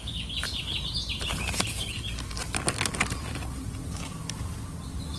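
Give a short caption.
Birds chirping and calling over a low, steady background hum.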